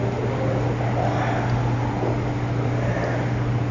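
A steady low machine hum, even throughout, with no clear changes.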